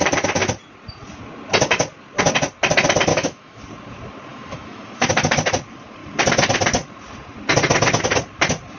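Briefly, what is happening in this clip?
Pneumatic upholstery staple gun firing in rapid-fire runs, driving staples through foam into a wooden sofa frame: about fourteen short bursts of quick clicks with brief pauses between them.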